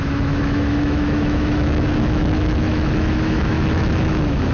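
Honda CBR300R single-cylinder engine running at a steady cruising pitch under heavy wind rush on the camera microphone. There is a brief dropout just after the start, after which the engine note is a little higher; it drops slightly near the end.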